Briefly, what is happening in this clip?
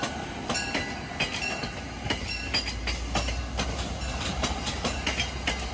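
MBTA commuter rail push-pull train led by a Bombardier CTC-1B cab car. It opens with a short horn chord.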